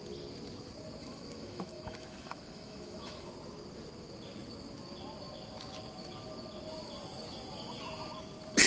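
Steady high-pitched insect drone. A single short, loud burst of sound comes about eight and a half seconds in.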